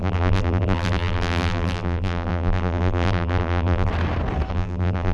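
Wind buffeting the microphone: a loud, steady low rumble, with a run of crackles in the middle.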